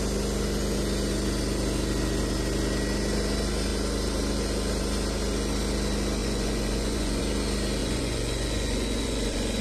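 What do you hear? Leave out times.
Portable band sawmill's engine running steadily as the saw head travels along the log.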